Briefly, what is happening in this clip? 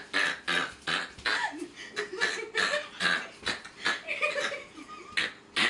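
A young woman laughing uncontrollably.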